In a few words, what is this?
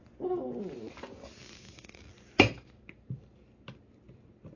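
puppy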